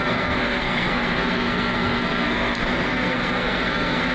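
Room tone: a steady hiss with a faint low hum, and a single small click near the middle.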